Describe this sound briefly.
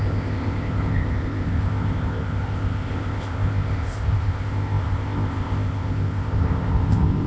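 Mercedes-Benz Citaro C2 city bus's OM 936 h six-cylinder diesel idling steadily with the bus standing still. A deep, even hum.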